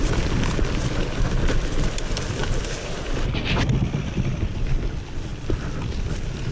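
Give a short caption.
Wind buffeting a GoPro's microphone on a moving mountain bike, with the tyres crunching over a gravel and dirt track and the bike rattling over the bumps.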